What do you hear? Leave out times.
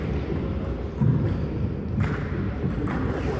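Sounds of play on a court in a large hall: several short, high squeaks, a few thuds from a ball, and a steady background din.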